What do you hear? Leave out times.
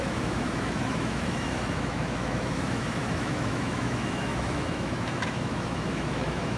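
Gandinnovations Jeti 2030-48 UV flatbed printer running while it prints, its carriage sweeping across the bed: a steady, even machine noise.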